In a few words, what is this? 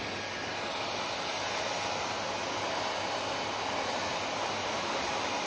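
hair dryer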